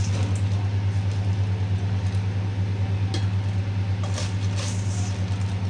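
Slotted steel spoon scraping and clinking against a steel mixing bowl while scooping puffed-rice bhel into a ceramic bowl, with a few sharp clinks and light rustling of the dry puffed rice. A steady low hum runs underneath throughout.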